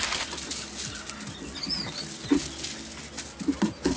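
Thin kite paper rustling and crinkling as a large sheet is folded and smoothed by hand on a wooden table, with many small crackles throughout.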